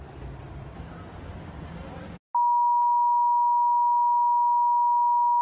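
City street noise with a low traffic rumble. It cuts off, and after a brief gap a loud, steady, pure test tone of about 1 kHz plays for about three seconds, the tone that goes with broadcast colour bars, and stops abruptly.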